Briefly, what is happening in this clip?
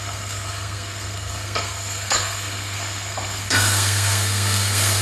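Chicken, onion and pepper filling sizzling in a stainless saucepan while a wooden spoon stirs it, with light taps of the spoon on the pan.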